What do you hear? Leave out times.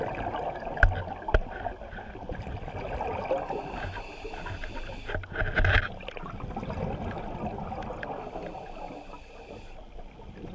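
Scuba diver breathing through a regulator underwater.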